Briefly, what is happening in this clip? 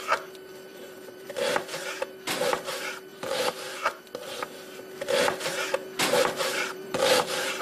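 Kitchen knife slicing vegetables on a cutting board.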